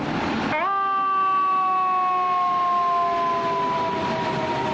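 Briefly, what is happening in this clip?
Fire truck siren.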